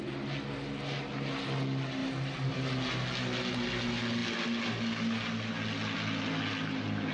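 Low, steady drone of propeller piston engines as an Avro Lancaster, with its four Rolls-Royce Merlin V12s, flies past in formation with a Spitfire and a Hurricane. The pitch wavers slightly, and the sound swells a little about one and a half seconds in.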